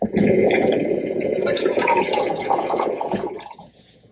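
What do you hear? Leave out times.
Hot water poured from a small stainless steel cup into the top chamber of a South Indian coffee filter to brew coffee decoction.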